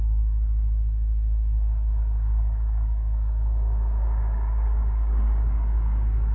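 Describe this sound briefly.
Steady low rumble of an idling vehicle engine.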